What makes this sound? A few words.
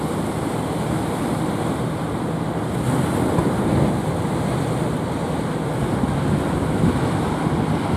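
surf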